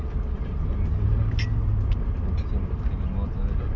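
Steady low drone of a moving limousine heard from inside its cabin, with voices talking and a sharp champagne-glass clink about one and a half seconds in.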